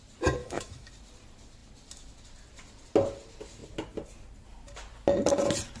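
Handling clatter of hard kitchen parts: a few separate clicks and knocks, a denser rattle about four and a half seconds in, then a low thump near the end.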